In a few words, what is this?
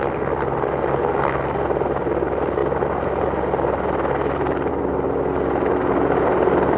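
rumble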